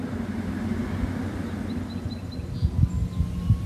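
A low steady outdoor rumble, with irregular dull thumps starting about two and a half seconds in, like footsteps on the wooden planks of a pier.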